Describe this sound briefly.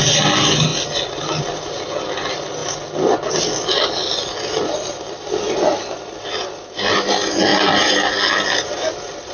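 Stick-welding arc from a Fugu TB-250 DC inverter welder at full current, burning a 12-gauge electrode.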